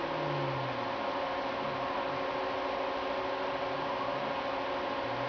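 Sherline mill's stepper motors moving the table under CNC control, whining in low tones that slide down and back up in pitch as the axes slow and speed up. Under them run a steady hum and hiss.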